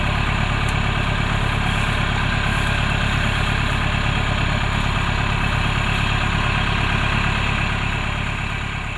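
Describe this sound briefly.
Diesel engines of a rice combine harvester and farm tractor running steadily at idle.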